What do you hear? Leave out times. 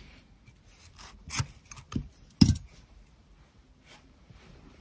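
Inner core strands of grey nylon paracord being pulled and worked out of the sheath by hand: rubbing and scraping of the cord with several short sharp clicks.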